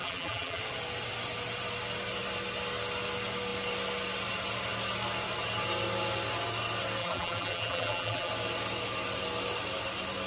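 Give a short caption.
Band sawmill running steadily, its blade sawing through a log on the carriage, with a constant machine hum under the cutting noise.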